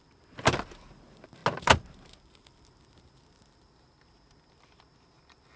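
Handgun being handled in a car's cabin: three sharp mechanical clacks, one a little under half a second in, then two close together about a second later.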